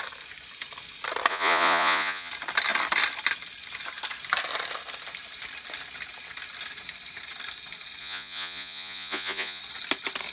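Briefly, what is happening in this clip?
LEGO Technic ball-handling machine running: plastic gears and arms clattering steadily, with frequent sharp clicks of small plastic balls being picked up and dropped.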